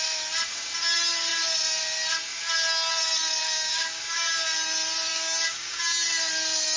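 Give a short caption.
Dremel rotary tool with a 3 mm drill bit running at speed and drilling into the slot of a wooden lure body.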